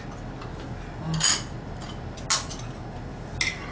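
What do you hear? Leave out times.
Spoons and chopsticks clinking against ceramic bowls and plates while eating: about six separate clinks spread out.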